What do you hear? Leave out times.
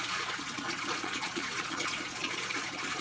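Small waterfall in a reptile enclosure, water splashing steadily onto rocks.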